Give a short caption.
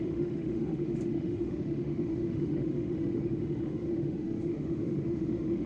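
Steady engine drone and rumble of a Boeing 737-800's CFM56 engines, heard from inside the passenger cabin while the airliner taxis on the ground.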